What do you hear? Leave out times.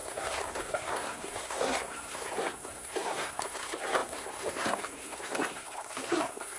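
Legs wading through shallow river water: a steady run of irregular sloshing splashes, one after another with each stride.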